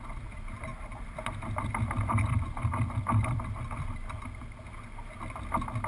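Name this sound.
wind noise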